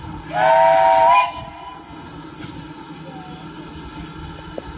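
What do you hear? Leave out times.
Steam locomotive whistle.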